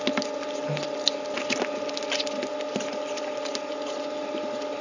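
Rustling and light clicking of adidas X 16.3 indoor football shoes and their laces being handled, pulled and tied, many small irregular ticks over a faint steady hum.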